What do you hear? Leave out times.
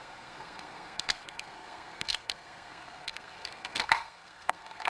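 Hard plastic action figure being handled: scattered irregular clicks and knocks.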